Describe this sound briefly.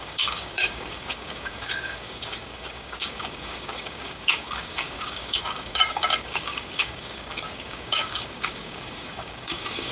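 Close-miked chewing and mouth sounds of someone eating bacon, scrambled eggs and biscuits: short sharp clicks and smacks scattered throughout.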